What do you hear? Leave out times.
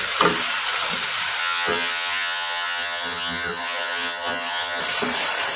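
Chopped onion sizzling in hot ghee in a kadhai, stirred and scraped with a wooden spatula, with a few light knocks of the spatula against the pan.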